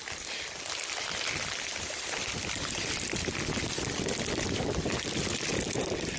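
Wind rumbling on the microphone, with scattered light crunches and scuffles of dogs' paws moving in snow.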